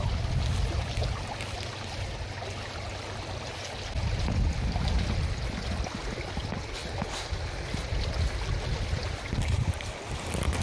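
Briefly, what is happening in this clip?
Steady rush of water flowing through a concrete channel.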